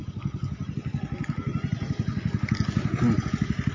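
A small engine running nearby with a fast, even putter, growing a little louder about halfway through.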